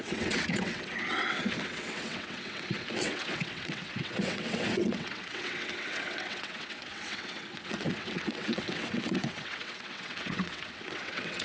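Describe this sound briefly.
Steady rain on a pickup truck's camper shell, heard from inside. About ten scattered knocks and clatters come over it as a Jetboil stove and a gas canister are unpacked and set down.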